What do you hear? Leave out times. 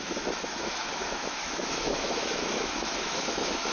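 CLAAS combine harvesters running while cutting grain.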